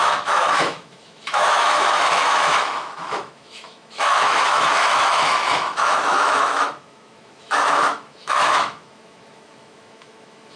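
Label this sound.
drivetrain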